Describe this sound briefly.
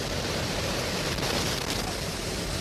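Steady drone of the aircraft's engine mixed with the rush of wind through the open jump door, heard inside the cabin.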